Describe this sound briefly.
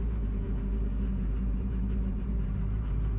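Steady drone of a Massey Ferguson 7718S tractor's six-cylinder diesel engine, heard from inside the cab while the tractor drives at an even speed.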